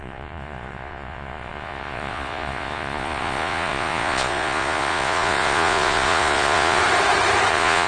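Suncell X312 Silent Turbo laptop cooling pad's three fans running, a rushing whir of air that grows steadily louder as the fan speed is turned up. A faint tick about halfway through.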